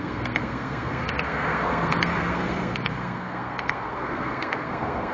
Stadtkern, Essen, Deutschland - essen, friedrich ebert str, traffic signs
An einer Ampelanlage mit akustischem Signal für sehbehinderte Menschen. Der Klang der klickenden Pulssignale in der stark befahrenen Verkehrssituation.
At a traffic sign with acoustic signals for blind people. The sound of the clicking puls signal inside the dense traffic situation.
Projekt - Stadtklang//: Hörorte - topographic field recordings and social ambiences